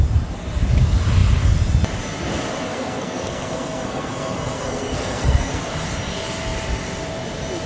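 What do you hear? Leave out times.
Steady aircraft running noise on an airfield ramp, with a constant whining tone.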